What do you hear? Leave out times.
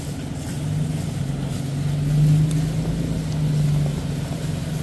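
Off-road SUV engines idling and moving slowly on a dirt track, a steady low hum.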